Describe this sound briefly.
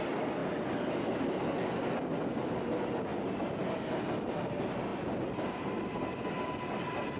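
New York subway 7 express train of R142A/R188 cars pulling into the station: wheels rumbling and squealing, with a whine that rises as it brakes.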